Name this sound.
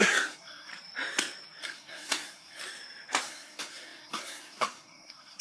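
knock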